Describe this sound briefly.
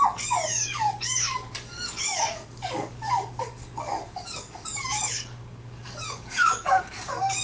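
A desert rain frog's shrill squeaks played from a TV, answered by a dog whining and yipping at it.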